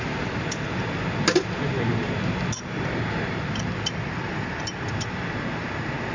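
Steady low hum of running industrial machinery, with scattered light metallic clicks and taps, about seven of them, from hands and tools working on a chiller's sensor terminal fitting.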